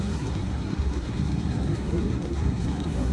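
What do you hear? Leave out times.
Boat engines idling: a steady low rumble.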